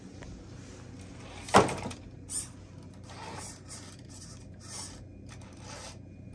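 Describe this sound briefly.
RC rock crawlers working over loose rocks.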